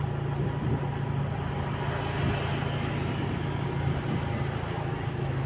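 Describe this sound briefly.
Motorcycle engine running steadily at cruising speed, with road noise from the ride.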